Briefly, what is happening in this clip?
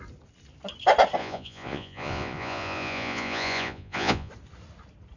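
Repair work on a wooden chicken-coop door: a few sharp knocks and clatter of wood.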